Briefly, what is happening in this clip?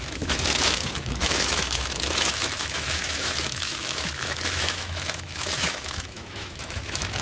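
Korean corn dogs sizzling in deep-fryer oil, with scattered crackles. The sizzle swells and eases several times.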